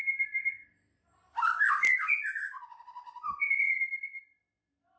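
White-rumped shama singing in short loud phrases: a rapid trill of repeated notes, then after a brief pause a louder, more varied phrase with a sharp click in it, and another rapid trill ending about four and a half seconds in.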